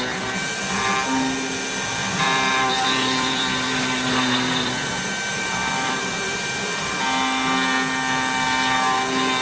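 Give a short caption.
CNC router spindle running as its bit carves into a wooden sign.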